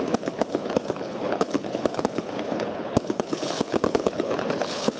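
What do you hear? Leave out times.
Dynasty Space Shooters firework cake firing: a rapid, unbroken string of shots and crackling.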